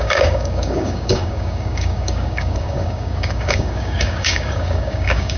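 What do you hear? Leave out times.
A puppy nosing at a plastic tiered ball-track toy: scattered light clicks and taps of plastic.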